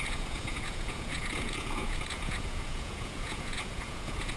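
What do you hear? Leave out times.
Wheelchair rolling over rough, cracked asphalt: a steady low rumble from the wheels with a few short knocks and rattles.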